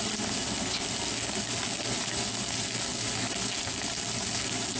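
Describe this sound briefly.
Foaming cleaning product in a glass beaker fizzing steadily and faintly as its bubbles rise and pop while it reacts with the test liquid.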